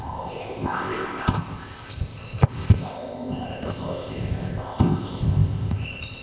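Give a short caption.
Volleyball rally in a large, echoing sports hall: sharp smacks of hands striking the ball.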